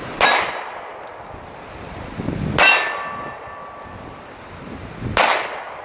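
Three shots from a Beretta Nano 9mm pistol, a couple of seconds apart. Each is followed by the clang of a steel plate target being hit, and the second leaves the plate ringing for a second or so.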